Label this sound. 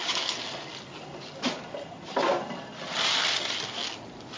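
water tap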